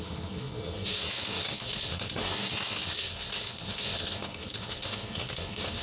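Automatic car wash: water spray and wet cloth strips pattering and slapping densely on the car's body, starting about half a second in. A steady low machine hum runs underneath.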